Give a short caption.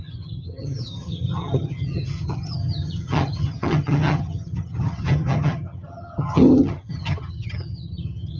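Broody Aseel hen clucking in many short, repeated calls, over a steady low hum.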